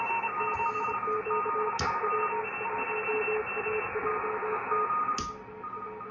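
Icom IC-7300 HF transceiver's speaker giving 40-metre band hiss with faint keyed on-and-off tones from weak signals. Two sharp switch clicks sound in the room. After the second click, near the end, the hiss drops noticeably, as the phasing noise canceller cancels the local noise.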